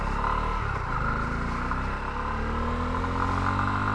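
Bajaj Pulsar F250's single-cylinder engine running under way. There is a brief break about a second in, as at a gear change, then its pitch rises steadily as the bike accelerates.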